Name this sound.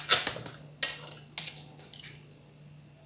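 laptop parts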